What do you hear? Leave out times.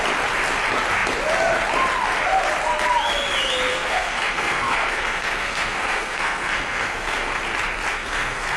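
Crowd applauding steadily, starting suddenly.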